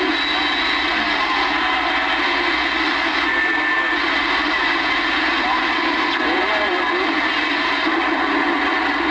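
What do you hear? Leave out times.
Galaxy DX-2547 CB base station receiving through its speaker: a steady wash of band static and skip noise with faint, garbled distant voices and steady whistling tones, while the channel knob is turned.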